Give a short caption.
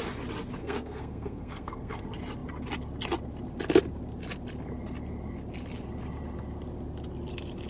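Salad being eaten with a plastic fork from a plastic bowl: the fork scrapes and clicks against the bowl, with crunching and chewing in between.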